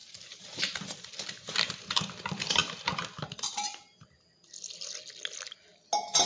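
Wire whisk stirring wet gram-flour batter in a steel bowl. Its wires clink and scrape against the metal in many irregular ticks, with one sharp clink at the start and a short pause about two-thirds of the way through.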